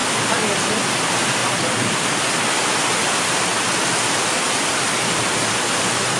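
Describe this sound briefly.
Heavy thunderstorm rain pouring steadily.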